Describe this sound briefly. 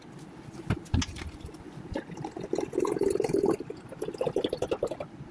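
Milk poured from a plastic bottle into a large glass jar of milk.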